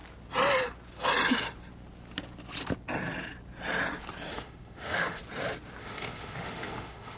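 A man panting and gasping in fright, a series of heavy breaths with the two loudest about a second and one and a half seconds in and weaker ones after.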